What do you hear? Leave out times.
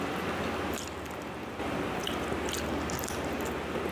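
A person chewing and biting food eaten by hand, close to a clip-on microphone, with sharp clicks now and then over a steady background noise.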